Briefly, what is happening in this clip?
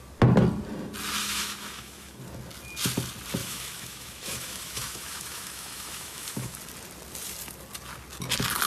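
Thick slime squeezed and kneaded by hand, a dense run of sticky crackles and pops from trapped air.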